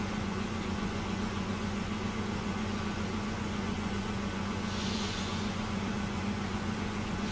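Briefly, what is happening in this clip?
Steady mechanical hum with a low drone.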